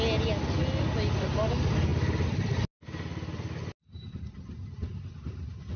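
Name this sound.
auto-rickshaw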